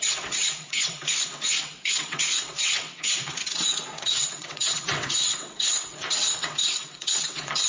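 Short socket ratchet clicking steadily as it runs half-inch bolts down on a John Deere B power lift housing, about two or three even clicks a second.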